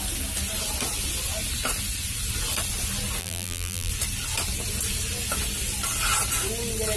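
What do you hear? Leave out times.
Prawns frying in hot oil and onion masala in a metal karahi, sizzling steadily while a metal spatula stirs them, scraping and clicking against the pan at irregular moments.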